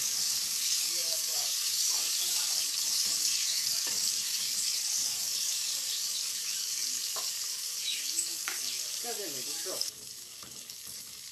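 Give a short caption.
Sliced calabresa sausage, onion and green pepper frying in margarine in an aluminium pot, sizzling steadily while a metal spoon stirs, clinking and scraping against the pot.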